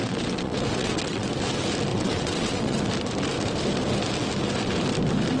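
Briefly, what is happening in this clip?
Heavy rain beating on a car's roof and windshield, heard from inside the moving car as a loud, steady, dense hiss.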